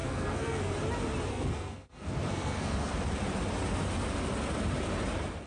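Steady outdoor noise dominated by wind on the microphone, with faint voices. The sound drops out for a moment about two seconds in and again near the end, where the clips are cut.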